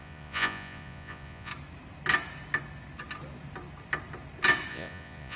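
Metal nut driver turning and clicking against the platform-leveling nut of a Moai SLA resin printer as the nut is tightened clockwise: several sharp, irregular clicks a second or so apart.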